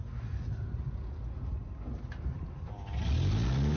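Outrigger fishing boat's engine running steadily at low speed. About two and a half seconds in it turns much louder and its pitch rises as it speeds up, with a hiss of water and wind over it.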